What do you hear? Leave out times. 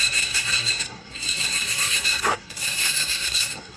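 A needle file rasping across the spine of a thin saw-steel knife blank held in a vise, cutting the row of small notches along the spine.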